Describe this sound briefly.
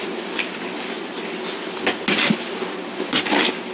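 Husky puppy nosing and mouthing a stink bug on a tile floor.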